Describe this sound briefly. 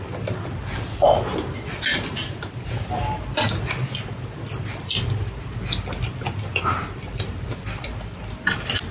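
Close-miked chewing and wet mouth sounds of soft idli with sambar and coconut chutney, broken by scattered sharp clicks of a steel spoon and fingers against steel bowls and plate.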